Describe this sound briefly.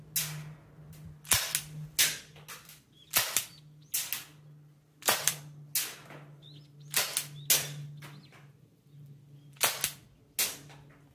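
Marushin M10 Military & Police gas revolver firing, a string of about eighteen sharp cracks in quick groups of two or three.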